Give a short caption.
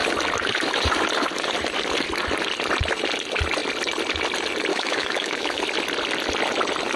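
Mutton curry bubbling and sizzling in a cooking pot.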